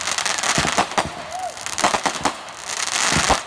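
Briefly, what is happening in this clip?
Fireworks going off in quick succession.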